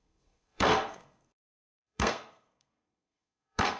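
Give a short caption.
A meat cleaver chopping through a rack of ribs into a wooden cutting board.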